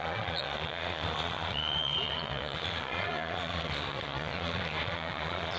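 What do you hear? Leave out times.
Reverberant din of a large hall full of indoor volleyball games: many voices mixed with the repeated smacks of volleyballs being hit and bouncing on the courts.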